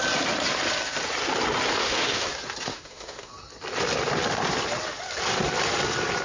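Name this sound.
insects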